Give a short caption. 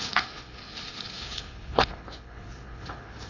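Light scattered taps and rustling from footsteps in slide sandals and a plastic carrier bag being carried.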